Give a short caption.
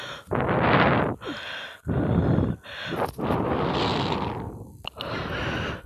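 Loud heavy breathing close to the microphone.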